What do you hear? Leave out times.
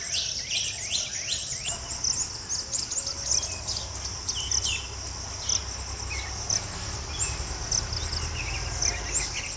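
Steady, high-pitched chorus of crickets and other insects.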